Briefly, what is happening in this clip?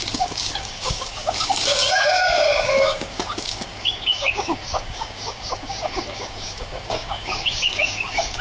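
Grey francolins (grey partridges) giving short soft calls while foraging, among scattered light taps.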